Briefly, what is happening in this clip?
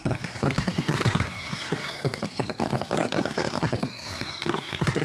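Mascletà firecracker barrage: a dense, rapid, unbroken run of loud bangs.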